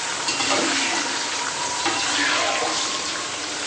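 Water running steadily from a tap with a rushing hiss.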